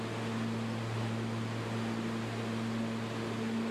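Steady subway station noise: a low, even hum under a rushing sound as an R46 subway train approaches through the tunnel toward the platform.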